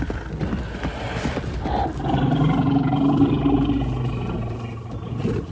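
Big cat growling: one long, low growl starting about two seconds in and lasting about three seconds, the voice of a saber-toothed cat.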